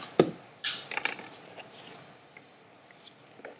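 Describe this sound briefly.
Bamboo stick and craft-foam sheets handled on a wooden desktop.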